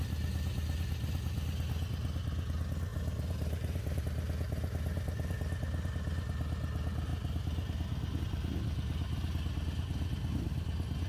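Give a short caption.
Harley-Davidson Night Train's air-cooled V-twin engine idling steadily, with an even, rapid low pulse.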